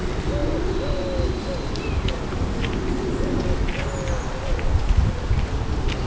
Soundscapes > Nature
20250312 Collserola Birds People Nice
Collserola, Nice